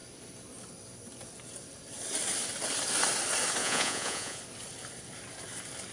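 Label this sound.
leaves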